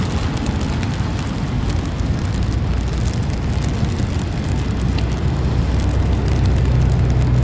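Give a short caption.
City street ambience with traffic: a steady wash of noise.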